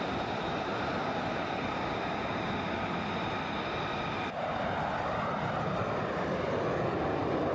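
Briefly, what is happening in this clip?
F-35B Lightning II's F135 turbofan running at taxi power: a steady high whine over a jet roar.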